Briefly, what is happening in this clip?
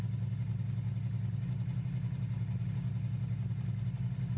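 Ducati Multistrada V4 Pikes Peak's 1158 cc V4 engine idling steadily, run after an oil change to circulate the fresh oil before the level is rechecked.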